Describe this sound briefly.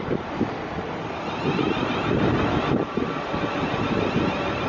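South Western Railway Class 450 Desiro electric multiple unit running slowly into the platform past the microphone.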